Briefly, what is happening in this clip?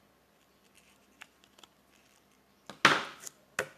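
Small clicks and knocks of a smartphone and its parts being handled on a hard work surface.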